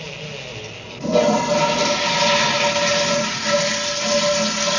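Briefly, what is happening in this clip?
Toilet flushing, a loud rush of water with a steady whistle over it.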